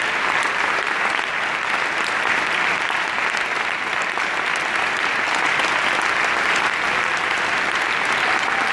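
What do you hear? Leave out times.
Audience applauding: dense, steady clapping that keeps on evenly throughout.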